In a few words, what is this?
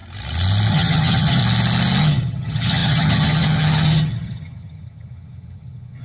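truck engine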